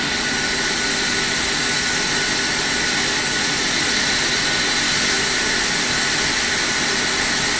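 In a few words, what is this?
hot air station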